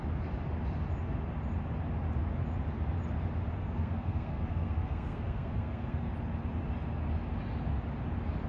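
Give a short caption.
Steady low rumble and hiss of outdoor city noise, with a constant low hum running through it.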